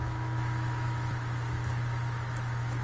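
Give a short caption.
Steady low electrical hum of the recording setup.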